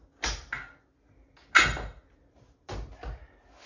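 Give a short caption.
Adjustable workout bench being reset, with a few sharp metal-and-padding clunks as its parts are moved and locked.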